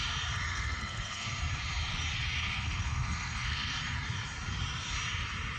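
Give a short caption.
Gulfstream G280 taxiing on its two Honeywell AS907 turbofans at low power: a steady jet whine and rush over a heavy low rumble, swelling and easing a little as the jet rolls past.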